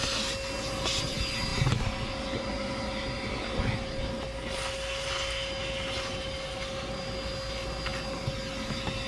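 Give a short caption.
Chemical Guys DetailVac corded handheld vacuum cleaner running steadily, a constant motor drone with a steady whine. Its hose and crevice tool suck along a car's floor, with a few brief knocks and scrapes.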